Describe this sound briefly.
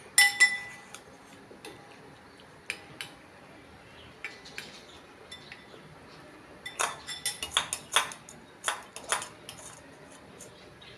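Metal spoons and forks clinking and scraping against bowls as people eat.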